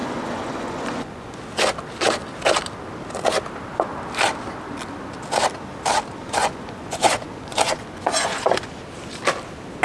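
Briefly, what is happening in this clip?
Kitchen food-preparation sounds: a steady hiss over a low hum with scattered clicks.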